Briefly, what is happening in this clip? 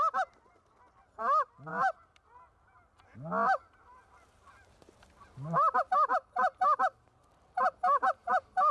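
Canada goose calling on a hunter's short-reed goose call.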